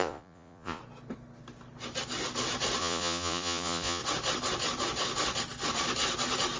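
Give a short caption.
Carrots being shredded in a hand-cranked rotary drum grater.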